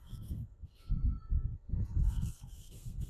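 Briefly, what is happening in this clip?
Steel blade face of a nakiri knife scraping back and forth on a wet 600–800 grit whetstone in quick, rhythmic strokes.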